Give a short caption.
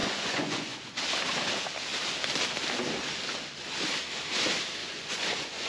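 Plastic trash bags and bubble wrap rustling and crinkling loudly as gloved hands dig through them, in repeated swells.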